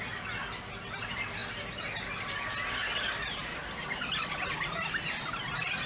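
A dense chorus of short, high squealing and chirping calls from many animals, overlapping without pause.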